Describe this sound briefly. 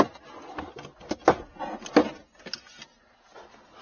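Car battery being lowered into its tray and shifted into place by hand: sharp knocks and clunks of the case against the tray and surrounding metal, with softer scraping and rustling between.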